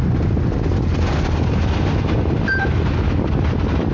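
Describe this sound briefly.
Steady, loud low rumble of a car driving in city traffic, road and wind noise on the microphone.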